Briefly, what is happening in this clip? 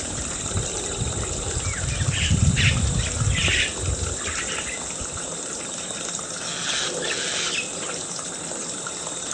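Feral boar munching and rooting as it forages, in short repeated bouts, with steady pulsing insect trills and trickling water behind.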